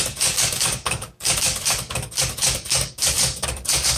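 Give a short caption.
Smith Corona Classic 12 manual portable typewriter being typed on: runs of quick, sharp keystroke clacks broken by short pauses.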